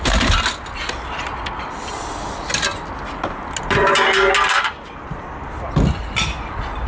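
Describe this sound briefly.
Sharp knocks and cracks of timber and metal as a skylight window frame is wrenched and pried out of a stripped roof.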